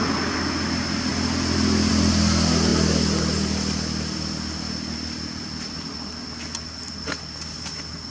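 A motor vehicle's engine humming past, swelling about one and a half seconds in and then fading away, under a steady high whine. A few faint clicks near the end.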